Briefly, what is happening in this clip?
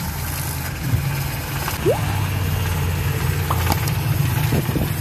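Honda Civic's carbureted four-cylinder engine idling steadily, just after its flooding carburetor was fitted with a new o-ring.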